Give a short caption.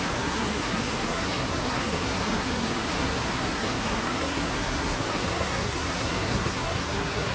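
Fast white-water mountain river rushing steadily over rocks, an even unbroken wash of water noise.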